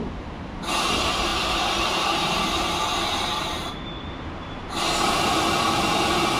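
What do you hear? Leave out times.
Bernese Oberland Railway electric rack train moving slowly with a low running rumble.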